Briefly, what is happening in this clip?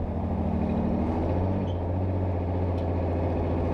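Detroit Diesel 12V-71 two-stroke V12 diesel of a Kenworth W900A truck running under load.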